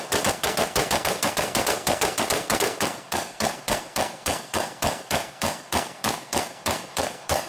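Rapid semi-automatic fire from short-barrelled AR-15 pistols with barrels of about four inches: a steady string of sharp, very loud shots, about five a second, with no stoppage, the guns running through the magazine after being oiled.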